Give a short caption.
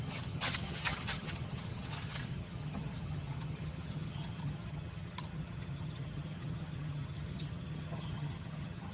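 Steady high-pitched insect drone.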